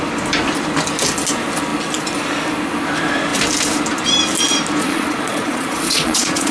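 Light metallic clicks and scrapes of a pick working copper winding wire out of a ceiling fan motor's stator held in a bench vise, over a steady hum from a running electric fan. A short high chirp comes about four seconds in.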